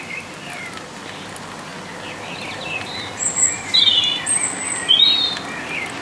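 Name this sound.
songbird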